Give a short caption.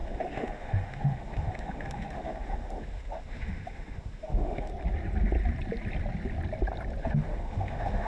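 Muffled underwater water noise heard through a GoPro's waterproof housing.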